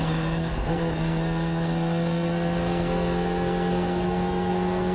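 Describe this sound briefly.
Fun Cup race car's engine heard from inside the cockpit, pulling hard through the gears. The revs climb steadily in long pulls, broken by three upshifts.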